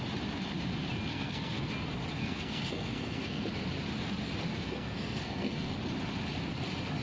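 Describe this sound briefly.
Passenger express coaches rolling past close by, wheels clattering steadily over the rail joints.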